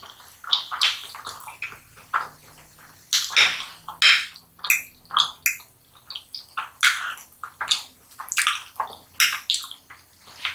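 Close-up wet mouth sounds of someone eating fried chicken and mashed potatoes: irregular smacks, squishes and small clicks, one to a few a second.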